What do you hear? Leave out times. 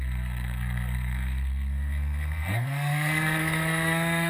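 OS 55AX two-stroke glow engine of a World Models Ultimate 40S model plane, heard from the plane's onboard camera, running at a high steady pitch.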